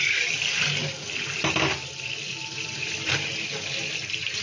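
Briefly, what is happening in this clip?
Kitchen tap running into a stainless steel sink, water splashing over salmon steaks as they are rinsed by hand.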